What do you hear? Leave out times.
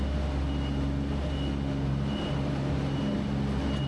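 Scissor-lift work platform running.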